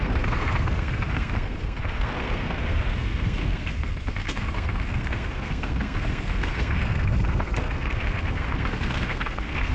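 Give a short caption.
Wind buffeting a GoPro action camera's microphone as a mountain bike descends a dirt singletrack, with a steady low rumble from the tyres on the trail. Scattered sharp clicks and rattles from the bike over rough ground.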